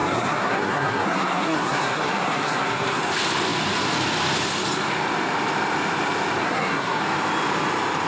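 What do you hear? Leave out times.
Railway ballast tamping (packing) machine running, its diesel engine and machinery making a loud, steady mechanical din.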